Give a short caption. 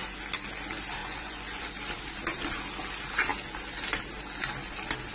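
Egusi soup sizzling in a pot on the stove while a spoon stirs it, with many short scrapes and taps of the spoon against the pot.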